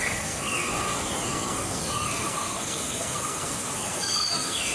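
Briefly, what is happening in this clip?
Tropical forest ambience.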